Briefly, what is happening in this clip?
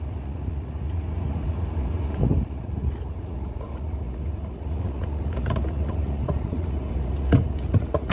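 Hard plastic clicking and knocking as a cabin air filter cover piece is handled and pushed into its slot in the truck's dash.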